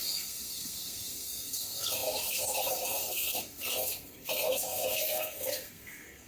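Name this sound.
pouring water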